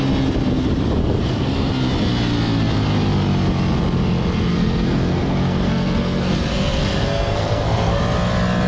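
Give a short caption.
Ducati Monster 659's air-cooled V-twin engine at track speed, recorded on the bike.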